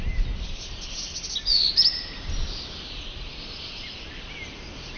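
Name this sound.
songbird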